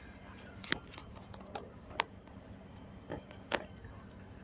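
Several sharp, irregularly spaced clicks and light scrapes of a test-light probe and fingers working a plastic wiring connector and the surrounding plastic trim, over a faint steady hum.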